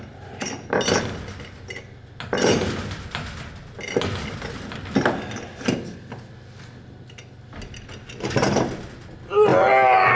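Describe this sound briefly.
Irregular metal clinks, scrapes and knocks of a knife working at the base of a metal mesh cage.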